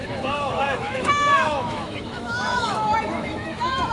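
Several voices talking at once, overlapping chatter from spectators close by, with no single clear voice.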